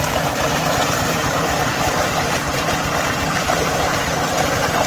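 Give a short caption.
Water gushing steadily from a large pipe outlet into a concrete tank, with a constant rushing splash as it hits the water below.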